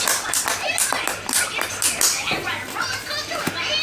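Hook-and-loop straps of a cycling shoe being pulled and pressed shut by hand: a quick run of about a dozen sharp clicks over the first two seconds, then quieter handling with faint voices in the background.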